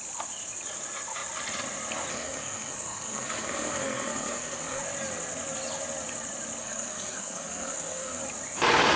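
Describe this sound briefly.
Roadside forest ambience: a steady high-pitched insect drone with scattered short bird calls.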